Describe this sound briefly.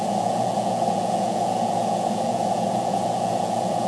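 Freightliner truck's engine running steadily, heard from inside the cab as an even hum that does not change.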